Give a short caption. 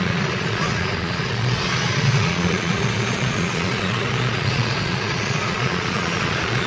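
Several 1:10 electric RC touring cars racing: high motor whines glide up and down as the cars speed up and slow, over a steady rushing noise.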